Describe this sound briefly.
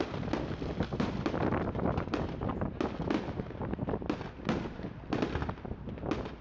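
Fireworks display.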